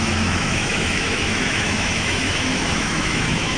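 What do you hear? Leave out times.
Street traffic noise: a steady low rumble with a hiss over it, without distinct events.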